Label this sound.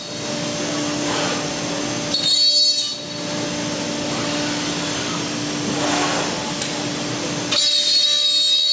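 CNC router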